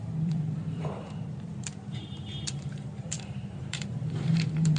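Hard candy lollipops and their plastic sticks clicking and tapping against each other as they are handled, a dozen or so sharp little clicks, over a steady low drone that swells now and then.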